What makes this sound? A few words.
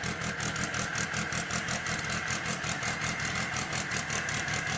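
car engine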